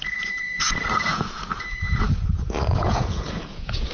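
Handheld metal-detecting pinpointer sounding a steady high alarm tone in two stretches, its signal for metal close to its tip, as it is pushed through loose sand. Near the middle the tone stops and there is a louder scraping rustle of the probe and sand. The metal turns out to be a bottle cap.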